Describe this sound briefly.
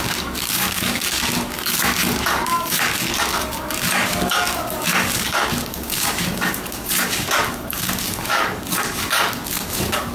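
A knife chopping bok choy stalks and leaves on a plastic cutting board.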